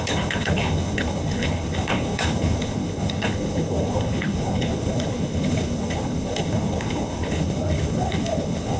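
Scattered light clicks and ticks of wire and a plastic magnetic contactor being handled as a wire end is worked into its terminal, the sharpest click a little over one and a half seconds in.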